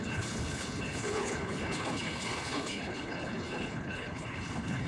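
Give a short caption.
Slow-moving double-stack intermodal container train rolling past, the wheels of its well cars rumbling steadily on the rails, with a thin, steady high-pitched squeal over the rumble.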